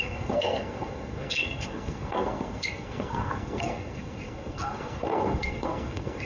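Tennis balls struck by rackets and bouncing on a hard court in a practice rally: sharp pops every second or so, the loudest about five seconds in, with short high squeaks between them.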